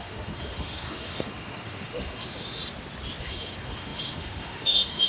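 River in flood rushing over rocks below a dam's open sluices, a steady roar of water with wind on the microphone and faint crowd voices. Short high-pitched beeps or whistles come and go over it, the loudest two about four and a half seconds in.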